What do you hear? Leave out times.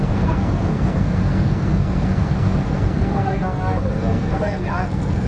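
Steady low drone of a river car ferry's diesel engine running, with passengers' voices faintly in the background.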